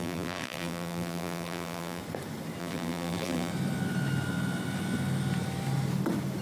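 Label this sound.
baseball bat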